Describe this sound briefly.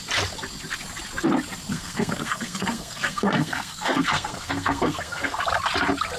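Kitchen tap running into a stainless-steel sink while dishes and utensils are rinsed, with frequent clinks and knocks of metal and crockery against the sink.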